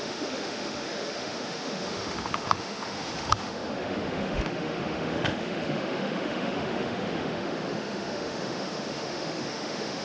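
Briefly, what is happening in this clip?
Shallow mountain stream running steadily over stones.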